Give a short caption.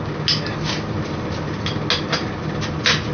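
Scattered sharp metallic clicks and ticks from a torque wrench turning a Dana 36 posi-traction carrier held on axle stubs in a vise, over a steady low hum. The carrier turns at only about 50 ft-lb, far below the roughly 90 ft-lb it should take: the limited-slip is slipping, which the owner puts down to a worn carrier surface rather than the clutches.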